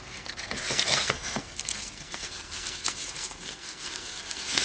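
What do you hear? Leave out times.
Plastic packaging crinkling and rustling as hands unpack a camera and its strap from a cardboard box, in irregular bursts.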